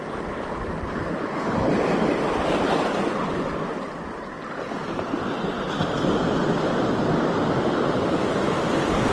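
Ocean surf washing onto the beach, with wind buffeting the microphone. The sound swells about one and a half seconds in and dips briefly around the middle.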